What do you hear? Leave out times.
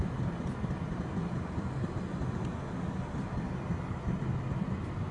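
Wind buffeting the phone's microphone in a snowstorm, a steady gusty rushing with a heavy low rumble.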